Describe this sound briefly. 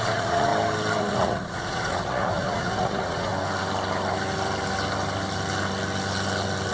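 Volvo Bv202 tracked amphibious vehicle's engine running under load as it wades through floodwater.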